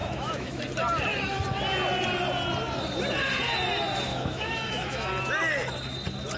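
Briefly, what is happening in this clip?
A jokgu ball being struck by players' feet and bouncing on the turf during a rally: a few sharp thuds.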